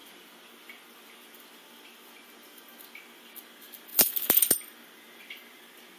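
Three sharp clicks in quick succession, about four seconds in, over a steady low hum, with a few faint ticks here and there.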